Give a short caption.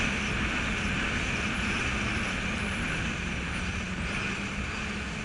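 Jet ski engine accelerating.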